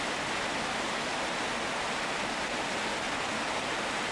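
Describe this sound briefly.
Rushing water of a small forest river tumbling over rocky rapids, a steady hiss.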